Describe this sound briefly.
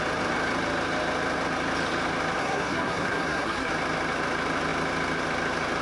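A few knocks and clunks.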